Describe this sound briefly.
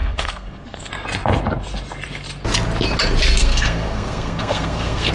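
Three loud thunks.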